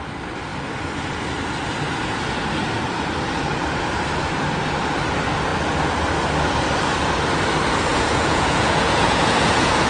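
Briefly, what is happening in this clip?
Dense city street traffic.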